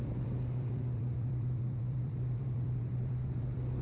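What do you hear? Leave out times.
Crop-spraying airplane's engine and propeller giving a loud, steady low drone.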